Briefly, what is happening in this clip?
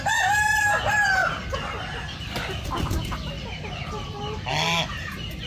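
Free-range chickens clucking and calling.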